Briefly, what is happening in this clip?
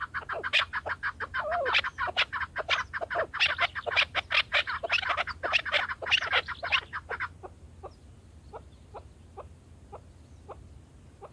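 Chukar partridge calling.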